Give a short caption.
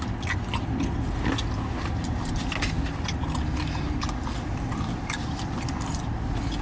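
A person chewing and biting takeout food, with scattered light clicks and taps from a plastic fork and a plastic takeout bowl, over a steady low background rumble.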